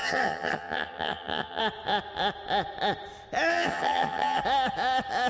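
A hideous, cackling laugh voiced for a crow-like creature: quick rising-and-falling "ha" notes, about three a second, in two long runs with a short break about three seconds in.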